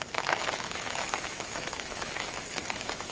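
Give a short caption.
Steady rain falling, with scattered close raindrops tapping sharply.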